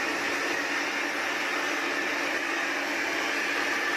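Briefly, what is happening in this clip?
Handheld electric hair dryer running steadily while drying a small dog's fur.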